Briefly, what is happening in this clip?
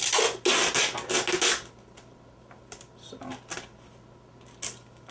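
Clear packing tape being pulled off its roll in short ripping pulls.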